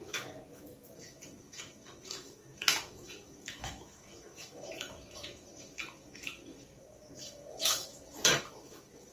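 Soft eating sounds of someone eating rice by hand from a steel thali: faint wet chewing and lip smacks with scattered small clicks, the sharpest one about three seconds in and two more near the end.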